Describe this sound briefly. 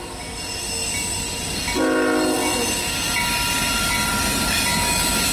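CSX freight diesel locomotive's multi-note air horn sounding for a grade crossing.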